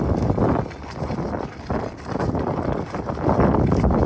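Hot water splashing and gurgling inside a geyser vent in sinter rock, coming in irregular surges.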